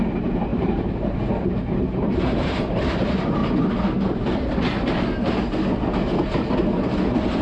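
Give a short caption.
Sri Lanka Railways Class S11 diesel multiple unit running, heard at the gangway between two coaches: a steady rumble of wheels on rails with the clickety-clack of rail joints.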